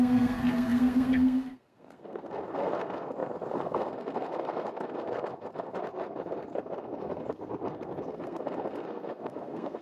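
Gusty wind on the microphone. A steady low hum over rushing noise cuts off abruptly about one and a half seconds in and gives way to a rushing noise full of irregular crackles.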